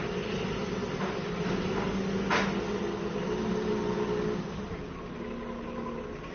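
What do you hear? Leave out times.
Mitsubishi FD50NT 5-ton diesel forklift's engine running at low revs, its speed rising and falling as the forklift creeps down steel loading ramps.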